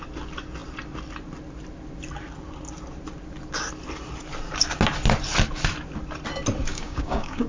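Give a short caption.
Close-miked eating: chewing and crunching of fried pork cutlet and rice.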